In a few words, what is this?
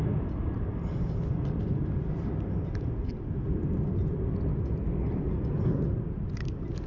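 jet aircraft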